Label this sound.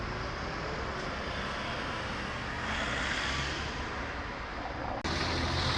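road traffic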